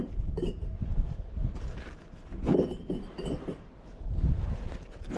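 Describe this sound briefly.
Clay bricks clinking and knocking against each other as they are lifted and stacked by hand on wooden scaffold boards, in a series of irregular sharp clinks.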